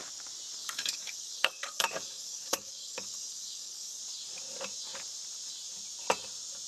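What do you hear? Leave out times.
Insects chirping loudly and steadily in a high buzz.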